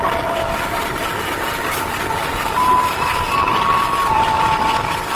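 Diesel engine of the CC204-05 diesel-electric locomotive running steadily, heard close beside its engine hood, with a thin whine that steps up and down between a few pitches.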